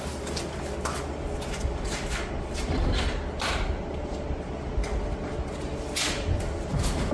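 A few faint, scattered knocks and clicks over a low steady hum.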